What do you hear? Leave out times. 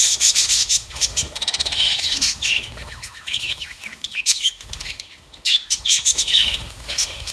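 A flock of budgerigars chattering and chirping without a break, with wings flapping at times.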